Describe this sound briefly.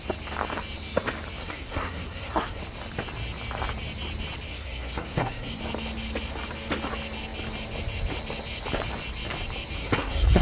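Cicadas singing in a steady, finely pulsing high chorus, over footsteps on a dirt and gravel path.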